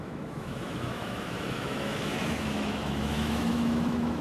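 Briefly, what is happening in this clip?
City street traffic din.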